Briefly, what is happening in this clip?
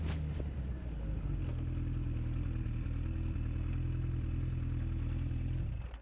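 Yamaha FJ1200's air-cooled inline-four engine running under way, its pitch rising and falling as the revs change.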